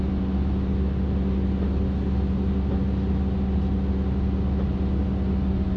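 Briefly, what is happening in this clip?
Diesel engine of a Tigercat T234B knuckleboom log loader running steadily, heard from inside the operator's cab as a constant loud drone with a steady hum.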